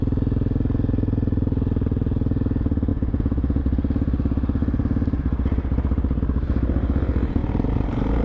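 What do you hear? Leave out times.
ATV engine running steadily under way.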